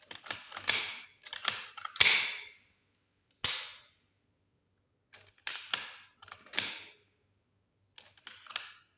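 Type 56 (Chinese AKM-pattern) rifle with its receiver cover off, its bolt carrier worked back against the recoil spring by hand and let run forward: a series of sharp metal clacks and rattles in several bunches, the loudest about two seconds in.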